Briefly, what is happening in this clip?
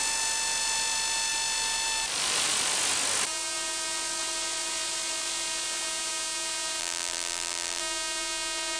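Shortwave receiver audio in upper sideband on 28.600 MHz: a pulsed signal heard as a steady buzz of many evenly spaced tones.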